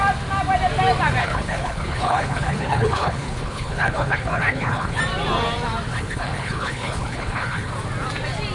Qingshui St., Tamsui Dist., New Taipei City - Walking through the traditional market
Walking through the traditional market, Very narrow alley, traffic sound